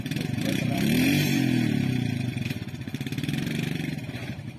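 A vehicle engine passing by, its pitch rising and then falling as it goes, loudest in the middle.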